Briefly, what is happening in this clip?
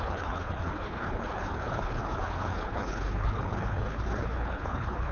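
Steady city street traffic noise: a constant rumble of passing cars and buses with no single event standing out.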